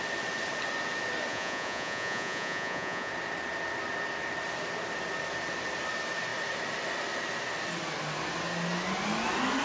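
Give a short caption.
Front-loader garbage truck's engine running at raised revs to drive the hydraulics.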